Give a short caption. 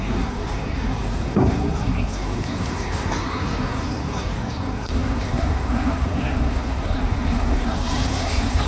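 Outdoor ambience: birds chirping over a low steady rumble.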